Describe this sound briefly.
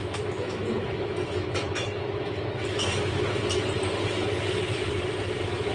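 A steel spatula scraping and stirring a spice paste in a steel kadai, with a few sharp clicks of metal on metal, over a steady low hum.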